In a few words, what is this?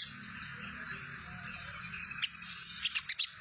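sunbird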